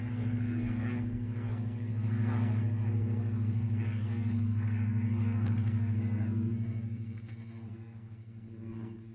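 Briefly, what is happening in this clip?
A flying insect buzzing close by: a steady low hum that swells and dips.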